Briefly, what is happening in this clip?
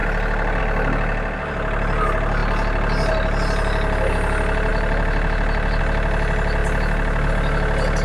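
Compact tractor engine running steadily under a front-end loader.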